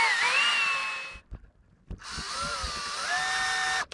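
Electric drill running in two bursts, its whine rising and falling with the trigger as it widens a too-small hole through a leather strap handle. It stops about one and a half seconds in, starts again half a second later, speeds up, and cuts off just before the end.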